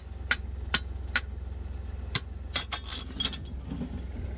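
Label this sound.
diesel engine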